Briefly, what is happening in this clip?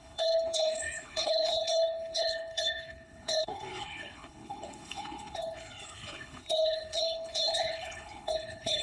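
Clear bell-like notes struck one after another on two pitches, each ringing briefly and dying away, in a phrase that repeats. Between the notes come curving chirp-like calls.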